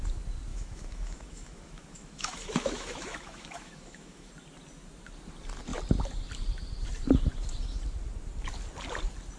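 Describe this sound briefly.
Water splashing and sloshing in about four separate bursts.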